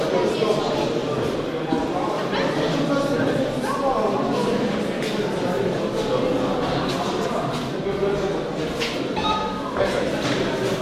art opening, Kronika Gallery Bytom Poland